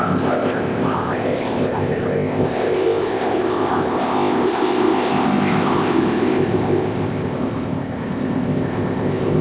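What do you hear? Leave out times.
Several IMCA Sportmod dirt-track race cars' V8 engines running around the oval.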